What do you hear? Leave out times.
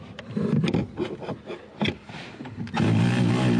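Ratchet wrench clicking in short runs of strokes on a stubborn 13 mm bolt at the steering shaft joint.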